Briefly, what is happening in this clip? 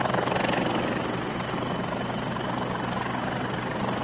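Turbine helicopter hovering and manoeuvring low and close: a steady high turbine whine over the rapid chop of the rotor blades, the whole sound swelling and easing as the helicopter moves.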